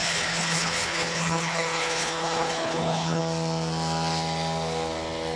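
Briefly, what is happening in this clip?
Lazair twin-engine ultralight's two small engines and propellers droning at takeoff power as it rolls, lifts off and climbs away.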